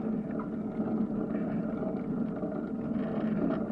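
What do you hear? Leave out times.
Steady riding noise from a moving bicycle: tyre and wind noise on the camera's microphone, with a few sharp knocks from bumps.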